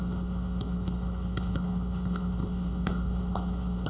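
Computer keyboard typing: a few faint key clicks and two sharper clicks about three seconds in, over a steady low electrical hum.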